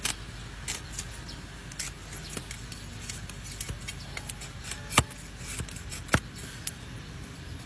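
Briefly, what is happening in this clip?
Broad cleaver-style blade paring and chopping through donkey hoof horn: a run of short cutting clicks and crunches.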